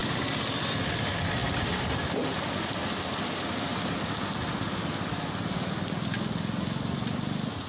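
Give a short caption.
Road traffic noise heard while moving along a road.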